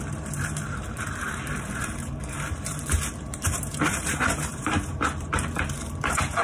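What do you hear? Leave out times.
Light crinkling of plastic food-prep gloves and scraping of a plastic scraper around a metal baking pan.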